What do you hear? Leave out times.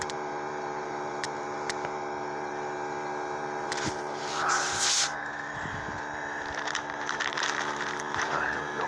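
A steady machine or electrical hum made of several fixed tones, with a few faint clicks and knocks over it.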